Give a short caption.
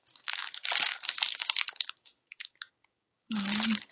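Clear plastic bags crinkling and crackling as hands pick up and shift them, in several separate bursts with short gaps.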